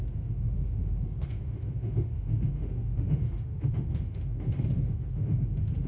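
Hyundai Rotem HRCS2 electric multiple unit running on the rails: a steady low rumble with scattered light clicks.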